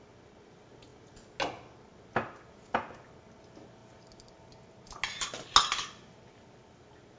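Metal kitchen utensils and a metal measuring spoon clinking against a stainless steel stockpot: three single clinks in the first half, then a quick cluster of clinks about three quarters of the way through, the loudest of them.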